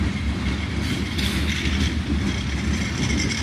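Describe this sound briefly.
Covered hopper cars of a slow freight train rolling past.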